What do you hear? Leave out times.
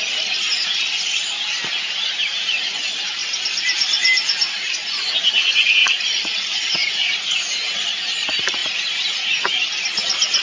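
Outdoor evening birdsong: many birds chirping together.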